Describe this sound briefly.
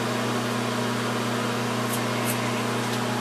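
Microwave oven running with a steady electrical hum, while a touch-tone telephone burns inside.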